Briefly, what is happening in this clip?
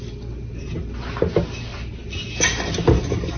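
Hand swirling raw rice and water in a rice cooker's inner pot while washing the rice: a soft low swishing.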